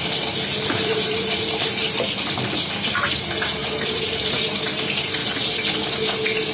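Cassava pieces frying in hot oil in a wok: a steady sizzle, with a few faint clicks.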